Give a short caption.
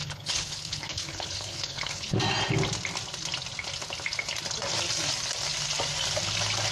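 Whole prawns going into hot oil in a wok.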